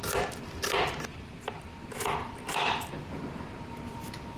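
Kitchen knife chopping garlic cloves on a cutting board: sharp chops about two a second, then a pause of a couple of seconds with one light tap near the end.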